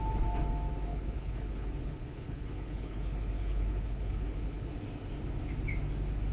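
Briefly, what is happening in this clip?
Inside an MTR Island Line Q-Train carriage: a low, steady train rumble.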